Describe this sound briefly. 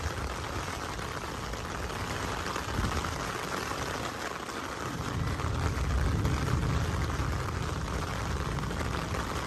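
Heavy rain falling steadily on wet streets and standing water, an even hiss.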